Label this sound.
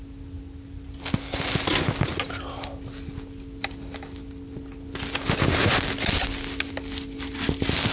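handling noise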